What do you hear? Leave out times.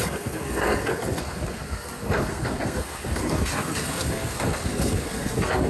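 Caterpillar 320 tracked excavator running under load as its bucket pulls through brush, with many sharp cracks of branches snapping over the engine's low rumble.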